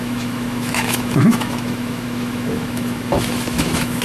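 Light handling of game cards, faint taps and clicks as they are moved about, over a steady low electrical hum. One short, louder low sound comes about one and a half seconds in.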